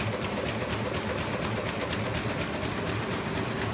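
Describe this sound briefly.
MAN Roland 306 HOB six-colour perfecting sheetfed offset press running in production at 15,000 sheets an hour: a steady, loud mechanical clatter with a fast, even rhythm.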